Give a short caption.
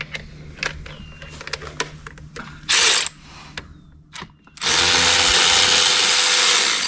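Impact wrench working a bolt.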